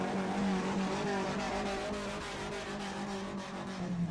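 A competition vehicle's engine running steadily, its pitch wavering slightly up and down.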